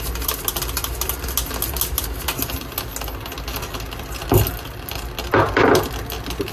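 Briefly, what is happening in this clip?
Metal spoon scraping and clinking in a bowl while gochujang, chili powder and sugar are spooned in and mixed. A dense stretch of scraping comes first.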